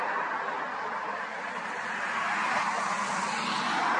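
Steady hiss of car tyres on the road, a car going by, growing a little louder toward the end.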